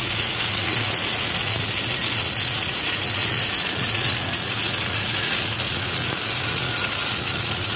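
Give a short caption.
MIG welding arc on steel, running steadily: a continuous crackling hiss over a low, even hum.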